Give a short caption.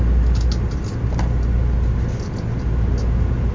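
Steady low hum of a passenger train standing at a station platform, its onboard equipment running, heard from inside the car, with a few faint clicks and rattles.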